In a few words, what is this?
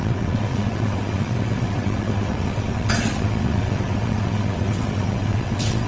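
machine hum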